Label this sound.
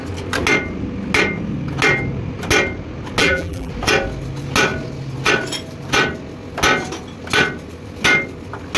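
hammer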